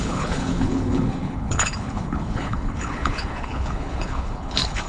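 Footsteps over rubble and broken tile fragments, with a few sharp clinks of debris underfoot about two seconds in and near the end.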